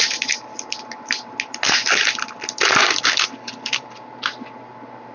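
Foil wrapper of a Panini Contenders hockey card pack being torn open and crinkled as the cards are pulled out, in a run of short irregular crackles that are loudest about two and three seconds in and die away by about four and a half seconds.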